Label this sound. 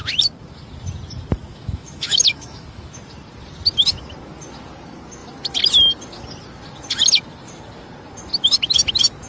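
goldfinch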